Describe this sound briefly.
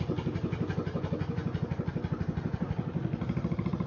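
Subaru EX40 14 hp single-cylinder air-cooled petrol engine running steadily at high revs while powering a small boat, its rapid firing pulses even throughout.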